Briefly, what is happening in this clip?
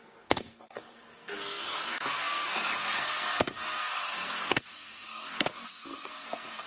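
Wooden panels being handled and set against each other on a workbench.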